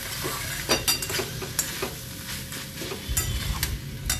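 A spatula stirring and scraping thick cauliflower-stalk curry around a metal kadai, with scattered clinks against the pan and a faint sizzle. The curry is being cooked down on a low flame.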